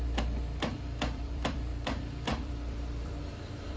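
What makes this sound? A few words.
kicks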